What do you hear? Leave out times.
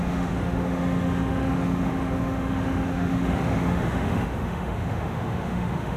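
Steady low engine drone over wind and water noise.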